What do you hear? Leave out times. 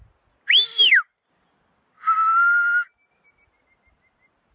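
Shepherd's whistled commands to a working sheepdog.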